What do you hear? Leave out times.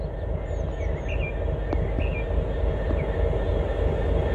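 Class 66 diesel-electric locomotive with a two-stroke V12 diesel engine approaching on the rails.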